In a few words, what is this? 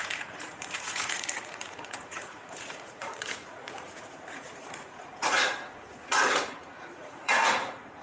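spatula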